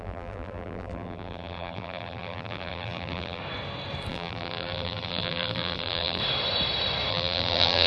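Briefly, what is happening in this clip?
Boeing 777-200LR's GE90 turbofans on final approach, growing steadily louder as the airliner nears and passes low.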